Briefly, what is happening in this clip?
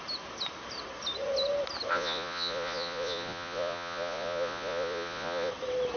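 Background birds.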